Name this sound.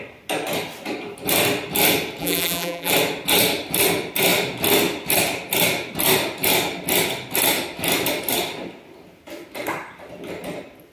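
car jack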